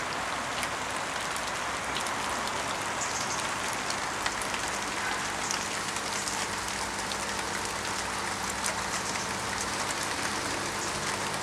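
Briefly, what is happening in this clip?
Steady rain falling: a constant even hiss with scattered faint drop ticks.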